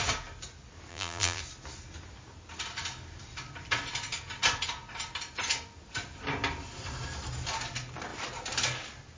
Sound effects > Objects / House appliances
Opening and closing a small metal ladder at home. Recorded with my iPhone.
foley, ladder